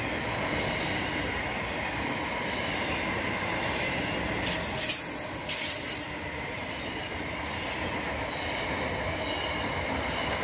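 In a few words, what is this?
freight train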